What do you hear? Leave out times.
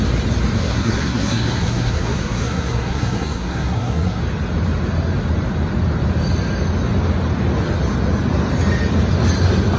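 Two freight trains rolling past on adjacent tracks: a steady low rumble of steel wheels on rail.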